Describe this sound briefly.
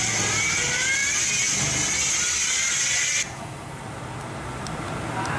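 The startup tune of a Vertu A8 (V403) clone feature phone plays through its small, tinny speaker as it boots. The tune is bright.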